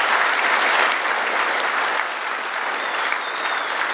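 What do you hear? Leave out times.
Audience applauding, steady and loud.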